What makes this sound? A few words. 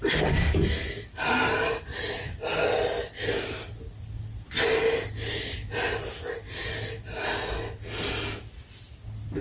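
breathing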